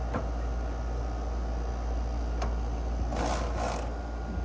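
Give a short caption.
Outdoor air-conditioning condenser unit running with a steady low hum during a refrigerant pump-down: the compressor is pulling the system's refrigerant into the condenser, and suction pressure is dropping toward vacuum. A few brief bursts of noise sound over it.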